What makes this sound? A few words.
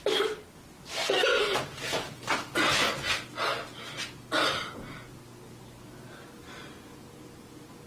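human breathing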